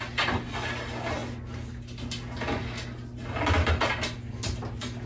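Light knocks and clatter of a round cake pan and plate being handled on the countertop as a cake is turned out of the pan, with a louder clunk about three and a half seconds in as the pan is set down.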